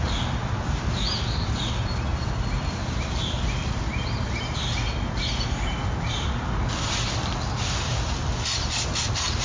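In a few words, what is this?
spray can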